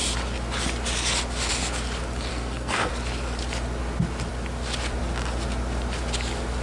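Gloved hands handling small water pump seal parts on a shop towel, with soft rubbing and rustling, then one sharp knock about two and a half seconds in and a softer thump a second later as parts are set down, over a steady low hum.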